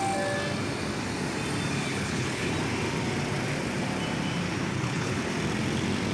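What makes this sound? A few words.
crossing alarm, traffic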